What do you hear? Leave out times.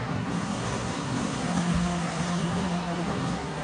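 NJ Transit bilevel passenger coaches rolling slowly past, a steady rumble with a low hum.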